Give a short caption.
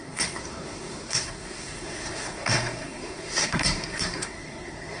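Scissors snipping through a dead owl's ribs while opening its body cavity.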